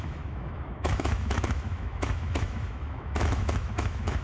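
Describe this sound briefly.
Loud fireworks finale: aerial shells bursting in rapid, near-continuous succession, with many booms and crackles overlapping over a constant low rumble.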